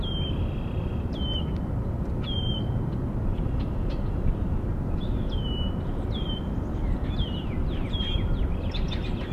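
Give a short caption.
Songbirds chirping.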